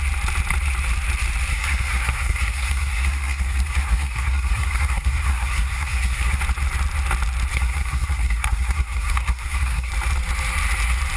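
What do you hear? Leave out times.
Mango velomobile rolling along a road at speed: a steady, loud low rumble of road and wind noise through the shell, with a constant hiss and a few light clicks.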